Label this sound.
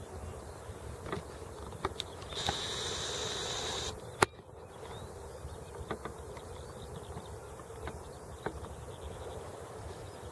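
camera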